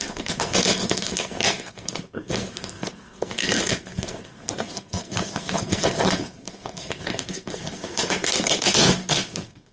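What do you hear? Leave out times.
Gift wrapping paper crinkling and tearing as a wrapped present is unwrapped by hand, in irregular bursts of rustling with short pauses.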